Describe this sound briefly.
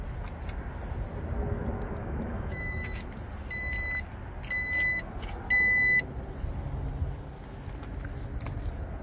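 A 2017 Jeep Grand Cherokee's power liftgate sounding its warning chime.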